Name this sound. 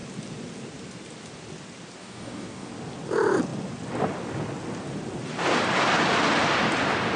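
rain, cat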